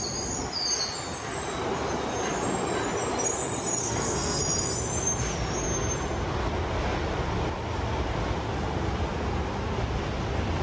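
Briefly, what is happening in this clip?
Yokohama Municipal Subway Blue Line train pulling into the station and slowing to a stop: a steady low rumble.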